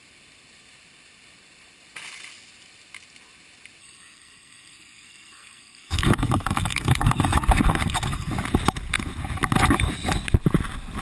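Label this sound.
camera handling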